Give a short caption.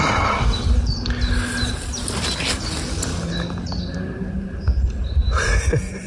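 Outdoor countryside ambience: wind rumbling on the microphone.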